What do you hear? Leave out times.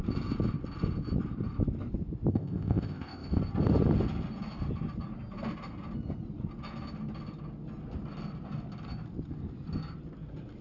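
Loaded floatplane trailer rattling and clanking as it is towed over pavement, with a faint steady whine alongside.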